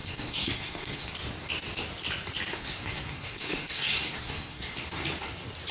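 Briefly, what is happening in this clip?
Two cats eating from food bowls.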